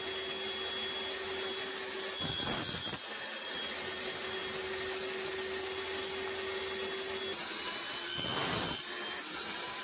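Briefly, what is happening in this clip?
Table saw running steadily with a constant whine, which drops out briefly a few times.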